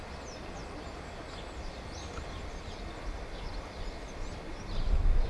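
Outdoor ambience: small birds chirping again and again over a steady background noise, with a low rumble that swells louder near the end.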